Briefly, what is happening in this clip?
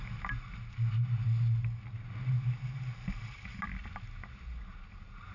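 Skis sliding and scraping over groomed snow on a downhill run, with a low rumble that swells and fades and scattered sharp clicks.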